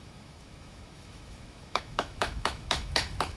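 Turley Model 23 Snake Eater knife working wood to split kindling: a run of about seven quick, sharp knocks, roughly four a second, starting a little past halfway.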